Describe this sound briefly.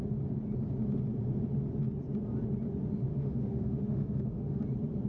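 Steady low drone inside the cabin of an Airbus A330-200 in flight on its descent: engine and airflow noise heard from a window seat, even throughout with no change in pitch.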